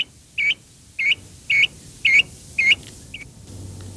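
A bird calling the same short chirp over and over, about two a second, seven times, each call dipping and then rising in pitch; the last call is cut short.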